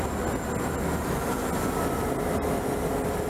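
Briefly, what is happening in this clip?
Steady drone of diesel locomotives and a train rolling slowly, heard from aboard the train, with no break in the noise.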